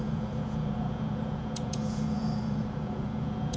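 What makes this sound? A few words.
computer mouse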